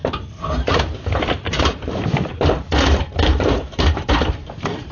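Irregular metallic knocks, clanks and rattles as a cut exhaust pipe section is worked loose by hand under a car.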